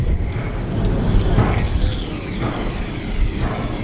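Water gushing out of a heat exchanger tube and splashing onto the tube sheet as the tube is flushed during cleaning, swelling in surges about once a second over a steady low rumble.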